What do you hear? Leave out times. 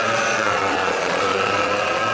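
Kart's 100cc two-stroke engine running at high revs under the onboard camera.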